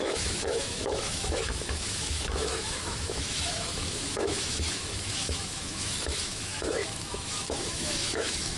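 Julienned ginger, chili and scallion sizzling in hot oil in a wok, with repeated scrapes of a wooden spatula across the pan as it is stir-fried.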